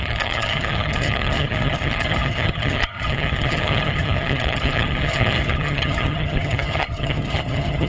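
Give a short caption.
Wind rushing over a bike-mounted camera's microphone, with road noise from a bicycle coasting fast downhill.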